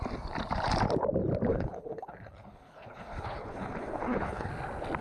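Whitewater rapids rushing and splashing over a helmet-mounted camera as a kayak runs a wave, water crashing on the microphone. The noise drops briefly about halfway through, then returns as a steady rush.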